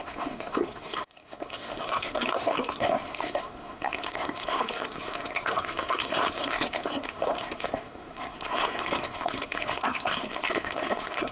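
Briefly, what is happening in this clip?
A dog eating from a bowl, lapping and chewing in quick, irregular wet clicks.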